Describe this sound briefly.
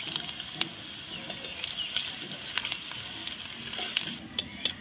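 Sago pearls frying in hot oil in a metal kadai, a steady sizzle as they puff up. A perforated metal skimmer stirs them.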